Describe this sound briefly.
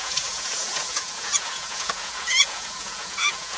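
Flamingos calling.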